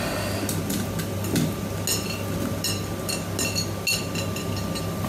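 A few faint, light clinks and ticks as diced cooked chicken is scraped off a plate into the steel mixing bowl of a Thermomix TM6, over a faint steady hum.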